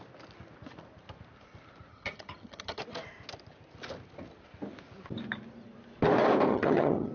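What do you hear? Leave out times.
Light clicks and crackling from plastic wrap and plastic strapping being pulled on a pallet of clay bricks.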